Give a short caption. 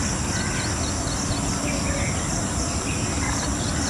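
Outdoor nature ambience: birds giving short chirps and calls over a steady high-pitched hum.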